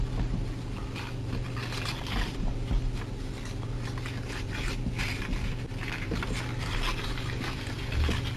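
A sheet of paper rustling and crinkling in irregular scrapes as it is folded and a flap is worked into another layer, over a steady low hum.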